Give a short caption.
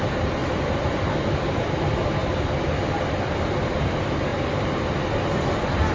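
Rotary-arm pallet stretch wrapper running on a roller-conveyor line.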